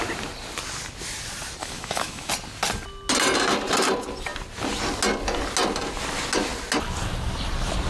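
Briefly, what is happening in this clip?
Stainless-steel panels, mesh walls and a perforated grate plate of a folding fire pit clanking and clinking as they are handled and fitted together: scattered sharp metal knocks with short ringing, in clusters.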